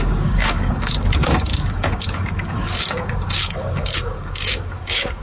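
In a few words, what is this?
ratchet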